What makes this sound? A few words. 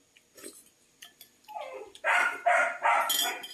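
dog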